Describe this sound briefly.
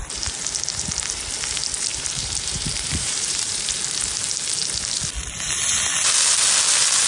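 Oil sizzling on a hot, fire-heated stone slab as small whole fish fry in it: a steady hiss with scattered crackles and pops, stepping louder and softer at a few points.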